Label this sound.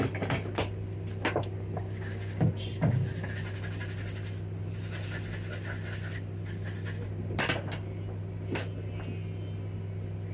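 hand tools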